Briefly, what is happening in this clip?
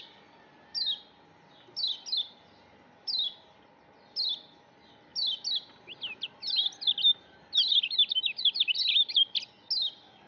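Kecial kuning, the Lombok yellow white-eye (Zosterops), calling.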